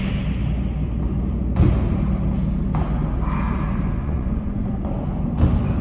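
Feet landing on a plyometric box during box jumps: two heavy thuds, about two seconds in and again near the end, over a steady low hum.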